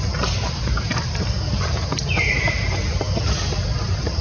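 Outdoor ambience: a steady insect drone with light scattered clicks, and about two seconds in a single high whistled call that drops quickly in pitch, then holds level for about a second.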